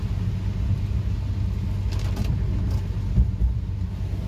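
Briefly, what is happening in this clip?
Steady low rumble inside a moving car's cabin, from the engine and the tyres on a wet, flooded road, with heavy rain beating on the car.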